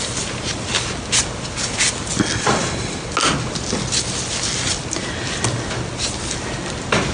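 Light handling noises on a craft table: scattered soft clicks and paper-like rustles, with one sharp click about three seconds in.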